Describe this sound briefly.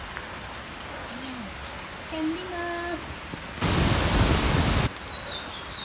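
Forest ambience: small birds chirping in short, high notes over a steady high-pitched hiss.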